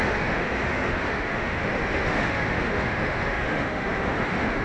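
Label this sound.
wind noise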